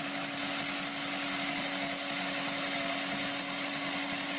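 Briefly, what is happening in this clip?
Hydraulic diamond chainsaw cutting into a concrete block: a loud, steady grinding whine over a constant hum, unbroken throughout.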